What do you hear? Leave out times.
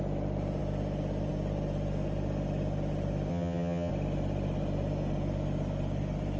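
Kubota compact tractor's diesel engine running steadily as the tractor drives with a loader load of brush.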